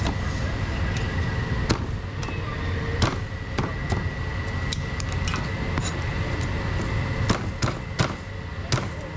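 A meat cleaver chopping on a wooden block: about ten sharp knocks at uneven intervals, over a steady low hum.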